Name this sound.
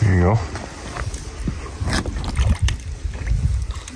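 wind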